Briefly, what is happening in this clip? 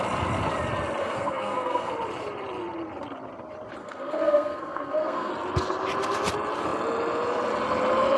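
Sur-Ron X electric dirt bike riding, its motor whining under a rush of wind and tyre noise.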